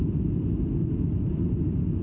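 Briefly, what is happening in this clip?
Steady low rumble of jet engines at climb thrust and rushing air, heard inside the cabin of a Boeing 737 climbing just after takeoff.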